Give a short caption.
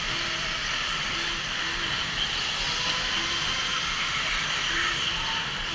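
Electric 1/8-scale RC buggies racing on an indoor dirt track, heard as a steady, even whir of motors and tyres with no single event standing out.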